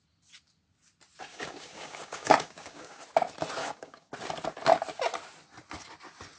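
A cardboard box being torn and pulled open by hand: irregular ripping and rustling of the packaging, starting after about a second and a half of quiet, with the sharpest rip about a second later.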